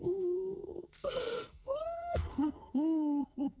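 A person's wordless moans and groans in drawn-out cries, some rising and falling in pitch. A short breathy burst comes about a second in, and quicker short cries come near the end.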